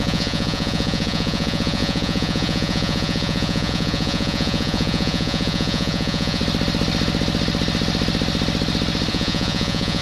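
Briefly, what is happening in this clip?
Large table circular saw blade ripping a coconut-wood plank, driven by a stationary engine running steadily under load. The sound changes a few times as the blade bites into the wood and comes free at the ends of the cut.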